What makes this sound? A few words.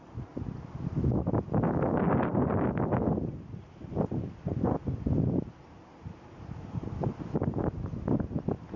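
wind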